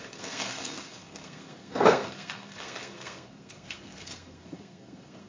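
Clear plastic film rustling and crinkling as it is spread over balls of beignet dough on a baking tray to let them rest, with one louder rustle about two seconds in, fading toward the end.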